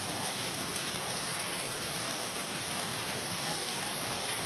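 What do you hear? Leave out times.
Rushing water of small mountain streams and waterfalls, a steady hiss.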